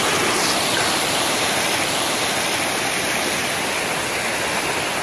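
Steady rush of stream water flowing fast over rocks and rapids.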